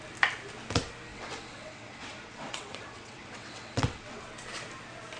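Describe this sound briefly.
Trading cards being handled on a tabletop: a few sharp taps and clicks.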